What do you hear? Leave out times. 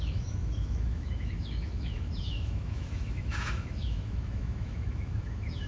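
Small songbirds chirping.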